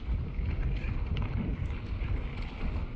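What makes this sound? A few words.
wind noise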